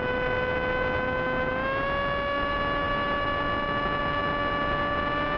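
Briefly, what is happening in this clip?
Steady, pitched whine of the Wing Wing Z-84's brushless pusher motor and propeller over a hiss.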